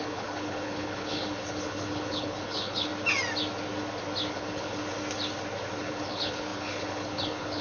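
Small birds chirping in short, quick falling notes, scattered irregularly over a steady background hum.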